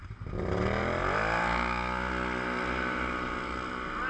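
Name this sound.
UTV engine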